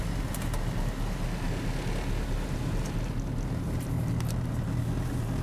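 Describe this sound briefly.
Suzuki Samurai's 1.3-litre carburettor four-cylinder being started cold at −20 °C. After scattered clicks, knocks and scrapes of the door and someone getting in.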